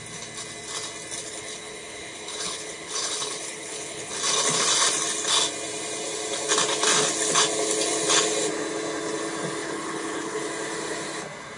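Rotary snowplow's blower running with a steady whine while it chews through snow, with rough hissing and scraping bursts as it throws the snow. The whine stops suddenly near the end.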